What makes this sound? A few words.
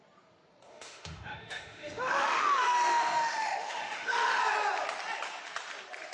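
shouting players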